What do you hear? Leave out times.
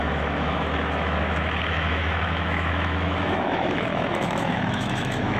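Hughes MD 500 helicopter in flight: the continuous sound of its rotor and turboshaft engine.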